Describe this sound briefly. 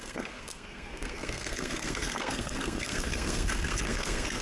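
Enduro e-bike descending a rough trail: tyres crunching over the ground and the bike rattling and knocking over bumps, with wind rumbling on the microphone.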